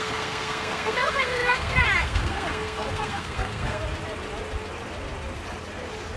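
Outdoor street ambience: indistinct voices of onlookers, briefly clearer about a second or two in, over a steady engine hum from a passing parade float's vehicle.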